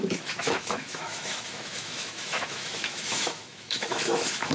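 Rummaging and handling: irregular rustling and crinkling of packets, with scattered light knocks and clicks as things are picked up and moved about.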